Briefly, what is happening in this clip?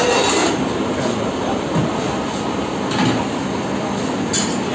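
Stainless-steel food-pan lids and a ladle knocking and clattering against steel serving pans.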